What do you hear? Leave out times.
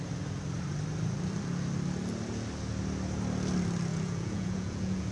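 An engine running, its pitch wavering up and down.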